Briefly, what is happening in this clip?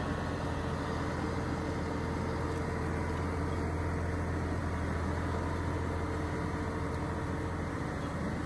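Heavy diesel earthmoving machinery running steadily, a bulldozer or dump truck.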